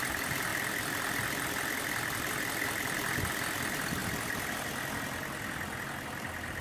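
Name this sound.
diesel engine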